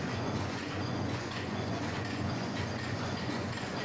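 High-speed paper cup making machine running: a steady, dense mechanical clatter with an even repeating rhythm over a low hum.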